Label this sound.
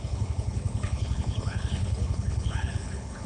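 engine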